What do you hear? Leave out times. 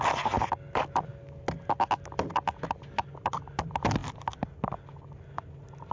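Irregular knocks, clicks and scraping of the camera being handled and bumped close against aluminium rails and hardboard, over a low steady hum.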